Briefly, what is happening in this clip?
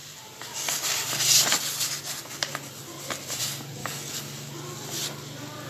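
Paper rustling and crackling as a folded printed sheet is picked up from a cardboard box, unfolded and dropped back in.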